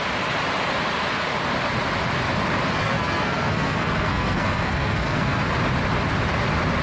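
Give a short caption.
Steady wash of ocean surf breaking, mixed with wind on the microphone.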